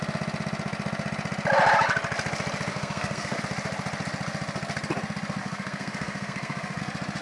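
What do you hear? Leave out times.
Single-cylinder Honda petrol engine of a mini hand tractor running steadily, its firing even and rapid.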